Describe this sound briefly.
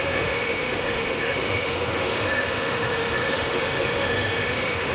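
Jet engines of a JASDF F-4 Phantom II running steadily at idle on the ground: a loud, even jet rush with steady whining tones.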